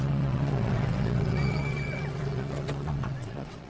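A vehicle engine running with a steady low hum that swells and then fades away near the end.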